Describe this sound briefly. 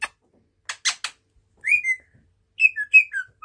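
Parakeet whistling a short phrase of rising-and-falling notes, repeated several times, broken by runs of quick clicks.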